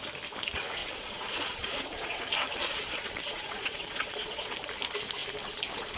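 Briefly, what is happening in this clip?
Steady trickling, splashing liquid sound.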